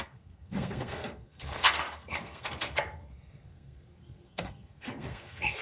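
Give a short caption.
Loose coins clinking and scraping on sheet metal as a hand rakes them out of the base of an old clothes dryer and drops them onto a pile, in irregular clinks with a few sharper metallic knocks.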